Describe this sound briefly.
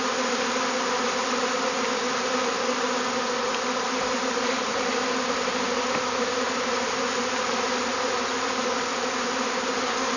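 A honeybee swarm buzzing: the steady, even hum of many bees in flight as the swarm moves into a swarm trap box.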